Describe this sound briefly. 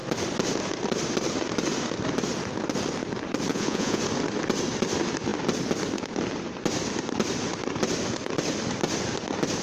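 Aerial fireworks going off in a dense, continuous barrage.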